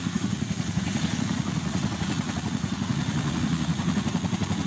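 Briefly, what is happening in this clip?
Boeing CH-47 Chinook's twin turboshaft engines running on the ground with its tandem rotors turning. A steady high turbine whine sits over a dense low drone.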